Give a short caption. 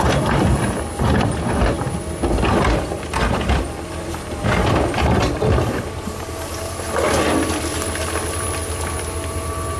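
John Deere 350G excavator's diesel engine running steadily, with the engine and hydraulics working harder while the bucket digs. Several spells of crashing and scraping as the steel bucket bites into broken rock and stones tumble out of it.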